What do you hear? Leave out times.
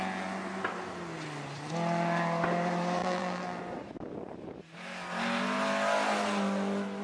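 Rally car engines at full throttle on a gravel stage, their pitch climbing and dropping again and again with gear changes and lifts as the cars pass one after another.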